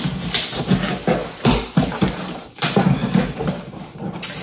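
A large cardboard shipping box being handled: irregular knocks, taps and rustles on the cardboard, with a louder thump about one and a half seconds in.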